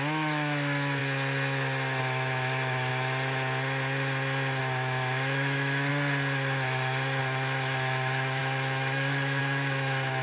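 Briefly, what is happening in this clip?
Echo CS-590 TimberWolf two-stroke chainsaw with a 24-inch bar running at full throttle through a poplar log. Its pitch sags and recovers as the chain loads up in the cut.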